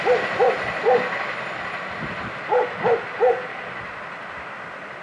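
Two runs of short hooting notes, each one rising and falling in pitch, about a third of a second apart: four at the start, then three about three seconds in. Under them, the rumble of a passing electric train fades away.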